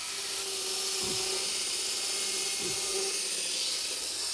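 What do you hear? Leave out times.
Cordless drill spinning an internal pipe-cutter wheel inside a PVC drainpipe, cutting the pipe off below floor level. A steady whir runs throughout.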